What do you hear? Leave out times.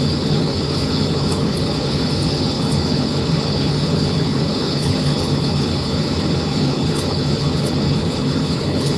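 A steady, even droning noise, like a shop fan or air conditioner running.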